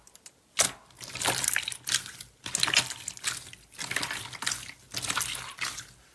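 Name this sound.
slime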